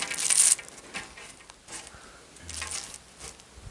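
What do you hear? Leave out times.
Sunflower seeds being rubbed out of dried sunflower heads by hand and falling onto a table.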